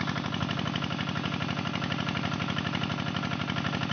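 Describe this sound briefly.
An engine running steadily in a low, even drone.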